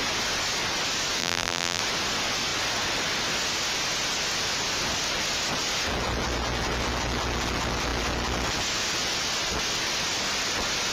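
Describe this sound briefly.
Loud, steady static hiss.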